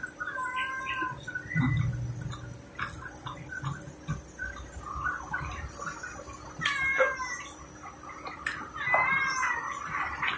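A cat meowing several times in short, arched calls, over the wet clicks of close-up chewing and lip-smacking.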